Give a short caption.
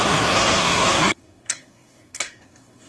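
John Deere tractor and Knight mixer feeder wagon running while unloading feed into a fence-line bunk.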